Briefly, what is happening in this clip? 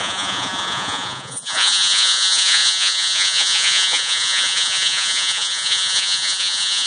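Marinated chicken legs deep-frying in hot oil in a pan.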